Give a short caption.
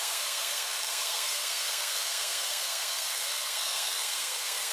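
A few knocks as a thick sapele mahogany block is handled.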